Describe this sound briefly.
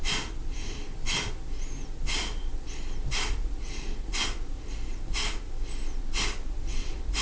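Kapalabhati (breath of fire).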